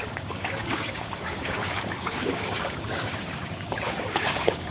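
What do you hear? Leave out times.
Footsteps wading through shallow floodwater on a paved lane, with a splash and slosh at each step, over a steady low hum.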